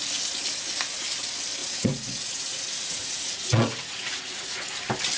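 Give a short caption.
Kitchen tap running steadily into the sink, with a few scattered knocks and clunks of things being handled.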